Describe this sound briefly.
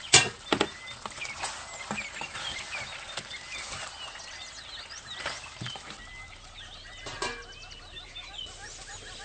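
Birds chirping steadily in the background, broken by a few sharp metallic clinks of a steel pot lid and a spoon against the cooking pot.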